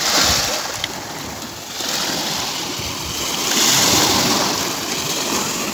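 Small sea waves breaking and washing up over a pebbly beach. The surf rises loudest about half a second in and again around four seconds.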